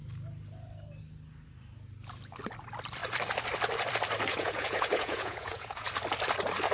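Muddy water splashing and sloshing in a metal basin as a hand scrubs a mud-caked toy car in it. The splashing starts about three seconds in and stops just before the end.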